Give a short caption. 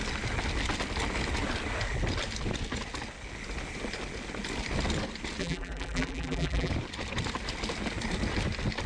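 Mountain bike descending a rough technical trail at speed: wind rumbling on the camera microphone, with frequent knocks and rattles from the bike over bumps.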